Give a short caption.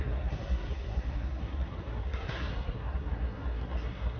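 Canadian Pacific coal train with GE ES44AC and AC4400CW diesel locomotives: a steady low rumble of the locomotives' engines and the loaded coal cars rolling past.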